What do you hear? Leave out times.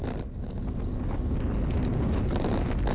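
Wind buffeting the microphone over the rumble of a bicycle being ridden, with frequent short knocks and rattles.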